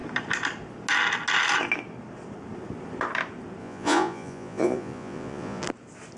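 Clicks and knocks of metal hardware and wooden blocks being handled as the clamps come off a homemade wooden spring compressor. There is a quick run of clinks about one and a half seconds in, then a few single knocks.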